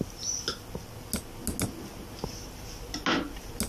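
Knife cutting through an almond-topped cake and clicking against the ceramic serving plate: a series of sharp clicks, the loudest about three seconds in.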